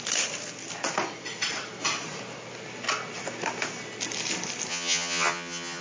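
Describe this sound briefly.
Crinkling, crackling and tearing of plastic wrap and foil card packs as a sealed Panini Titanium trading-card box is unwrapped, opened and a pack torn open. The sound comes as irregular sharp snaps and rustles.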